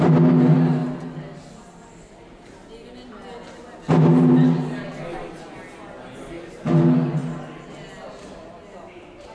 Falmouth University, Penryn Campus, Treliever Road, Penryn, Cornwall, UK - Taiko Demonstration
There was a man demonstrating Taiko drumming in the Performance Centre (Falmouth University). Recorded from 2 floors down through the building.